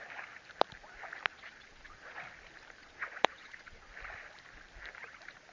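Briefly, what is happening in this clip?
Kayak paddle strokes swishing through the water in an even rhythm, with rain ticking on the wet deck of a Necky Manitou sea kayak and falling on the lake.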